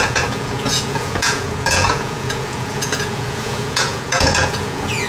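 Metal spatula scraping and clanking against a wok as cabbage is stir-fried over a steady sizzle, with several sharper knocks as the food is tossed.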